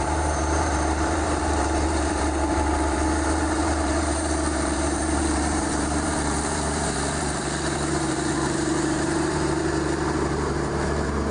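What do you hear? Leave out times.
Case IH Quadtrac tracked tractors working under load, pulling cultivators through stubble: a dense, steady run of engine and track noise with a thin high whine.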